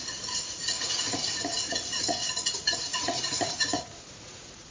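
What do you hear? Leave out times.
Butter sizzling as it melts in a hot stainless steel pan over a gas flame, with a utensil knocking and tapping against the pan as the butter is pushed around.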